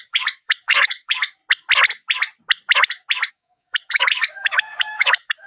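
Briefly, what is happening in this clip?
Common quail (batair) calls.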